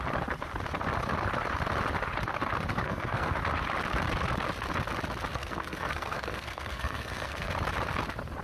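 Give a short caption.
Wind rushing and buffeting on the microphone of a moving Honda CB1300 motorcycle, with the bike's engine and tyre noise underneath.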